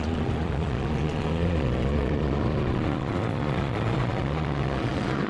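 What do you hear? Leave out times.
Motor vehicle engine and traffic noise.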